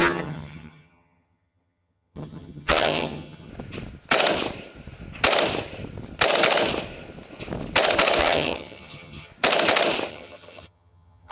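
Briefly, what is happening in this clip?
VULKAN-M bullpup AK rifle fired without a suppressor.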